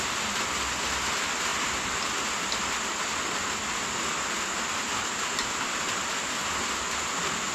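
Steady rain, with a few light clinks of a ladle and spoons against pots and bowls.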